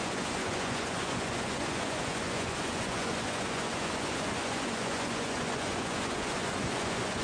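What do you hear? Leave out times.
Steady, even rushing noise with no distinct events or changes.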